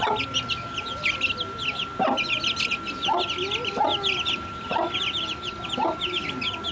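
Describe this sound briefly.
Aseel chickens calling.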